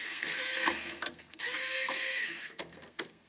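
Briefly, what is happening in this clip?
Small electric screwdriver running with a high whine, turning small screws in the servo mounting holes of a plywood rail to cut threads in the wood.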